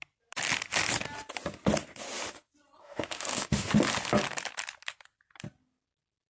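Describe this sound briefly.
Rustling and crinkling of a boxed L7C Pro phone gimbal being handled, the hand rubbing and sliding over the box, in two bursts with a few light clicks between them.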